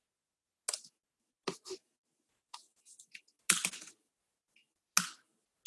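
Laptop keyboard keystrokes: about ten separate key taps at irregular intervals, a few in quick pairs, with a short flurry about three and a half seconds in, as editor shortcuts are typed.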